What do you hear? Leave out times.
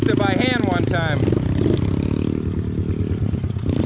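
Kawasaki KLX110R pit bike's small four-stroke single with an aftermarket full exhaust, running under throttle on a dirt trail, its pitch repeatedly rising and falling as it revs up and backs off.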